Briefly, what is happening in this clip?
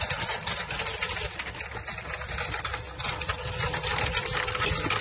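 Belt-type optical color sorter running on almond kernels: a steady machine hum with a constant tone, overlaid by a dense, continuous patter of small clicks.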